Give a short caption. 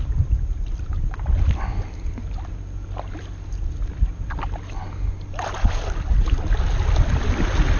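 Kayak paddle strokes: the blades dipping and pulling through the water with drips and small splashes at an irregular pace, over a low rumble.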